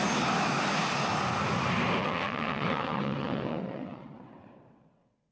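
Jet airliner taking off at close range: loud, steady jet engine noise that fades away over the second half.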